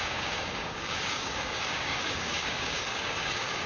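Klásek Rotáček ground spinner fireworks spinning and spraying sparks with a steady hiss, loudest at the start, with a brief swell about two and a half seconds in.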